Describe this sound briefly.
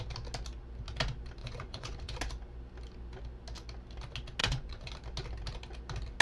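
Typing on a computer keyboard.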